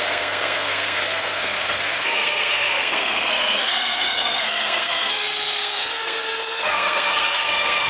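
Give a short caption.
A cordless drill with a round brush attachment scrubbing a foam-soaked carpet car floor mat: a steady scrubbing hiss under a motor whine that shifts in pitch in steps and drops step by step in the later part.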